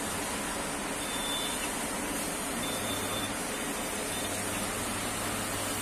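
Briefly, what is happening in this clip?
CNC turning lathe running in production: a steady machining din.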